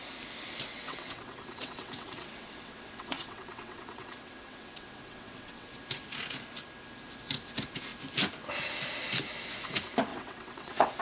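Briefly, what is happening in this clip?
A hand carving tool cutting and scraping into pumpkin flesh. It makes irregular crisp clicks and ticks as small bits of flesh are cut away, with a few longer scratchy scraping strokes in between.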